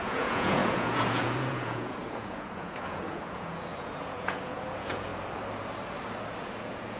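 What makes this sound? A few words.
traffic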